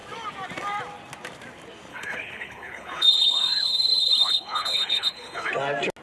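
Referee's whistle: one long blast of about a second and a half past the middle, then a few short blasts, over spectators' shouting voices.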